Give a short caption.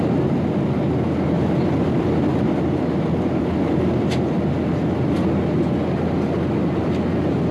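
Steady cabin noise inside a jet airliner in cruise: a constant low rush of engines and airflow over the fuselage.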